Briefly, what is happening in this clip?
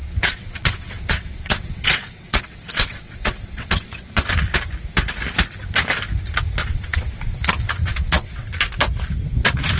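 A model tanker truck being crushed underfoot on concrete.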